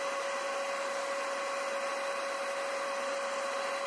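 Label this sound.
machine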